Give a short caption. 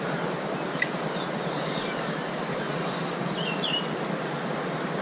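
Steady rush of water at a river weir.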